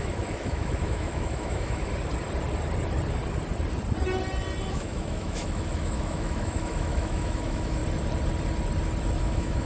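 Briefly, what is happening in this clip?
Steady low rumble with no speech.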